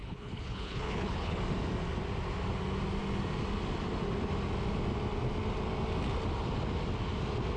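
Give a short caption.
Motorcycle engine running steadily at cruising speed, with wind and road noise rushing past.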